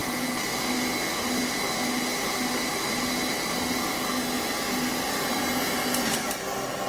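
Commercial planetary stand mixer running steadily, its motor and beater giving a constant whirring noise with a low hum that pulses about once a second. Near the end come a few sharp clicks as the mixer is handled.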